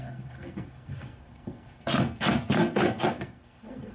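A cordless drill runs briefly at the start, driving a screw into the wooden birdhouse. A short burst of voices follows about two seconds in, and a sharp wooden knock comes at the end.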